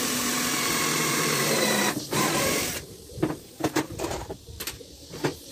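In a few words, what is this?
cordless drill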